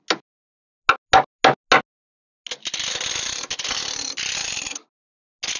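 Small magnetic balls clicking against each other as they snap into place: one sharp click, then four sharp clicks about a third of a second apart, then about two seconds of rapid clicking rattle as rows of balls roll and snap onto the stack, with another rattle starting near the end.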